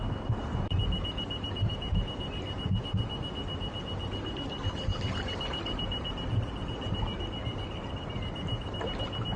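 Backpack electric fishing machine's warning beeper giving a continuous high-pitched beep that pulses rapidly from about half a second in, the safety signal that the machine is on and current is in the water. Low thumps sound underneath.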